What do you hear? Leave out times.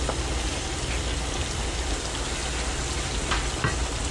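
Food sizzling in a pot on the stove with a steady hiss while being stirred.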